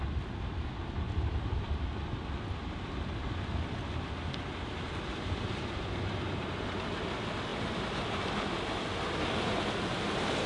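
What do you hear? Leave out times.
A sports cruiser passing at planing speed: wind buffeting the microphone over a steady rush of water and wake, with a faint low drone from its Yanmar four-cylinder turbo diesel.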